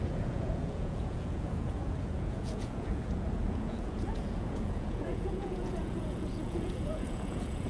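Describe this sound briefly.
City street ambience: a steady rumble of road traffic with passers-by talking now and then.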